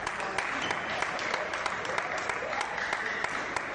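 Steady rhythmic clapping, about three sharp claps a second, over a hum of hall crowd noise.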